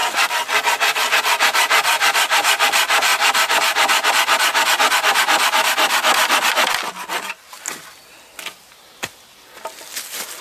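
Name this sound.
hand saw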